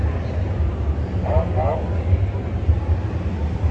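Steady low rumble of convention-hall background noise, with a brief faint voice in the background about one and a half seconds in.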